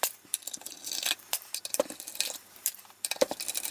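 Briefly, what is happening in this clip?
Small cover screws being undone with a hand screwdriver and handled: a string of irregular light metallic clicks, scrapes and clinks.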